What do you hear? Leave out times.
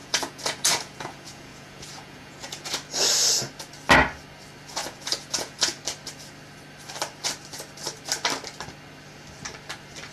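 A Crystal Visions tarot deck being shuffled by hand: irregular clicks and taps of cards knocking together and against the table, with a couple of brief riffling rushes.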